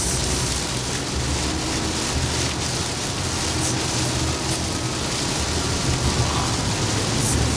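Heavy rain hitting a moving car's windshield and roof, heard from inside the cabin, over a steady low rumble of tyres on the flooded road.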